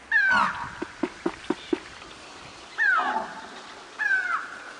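Three short animal-like cries, each sliding down in pitch, about a second apart at the start and then a second and a half apart near the end. Between the first two comes a quick run of about five sharp clicks.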